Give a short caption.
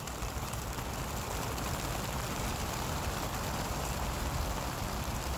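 Wing beats of a flock of some 2,500 racing pigeons released at once from a transport truck's crates.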